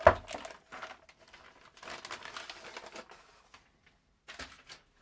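Anti-static bag crinkling as a motherboard is slid out of it, with one sharp knock near the start.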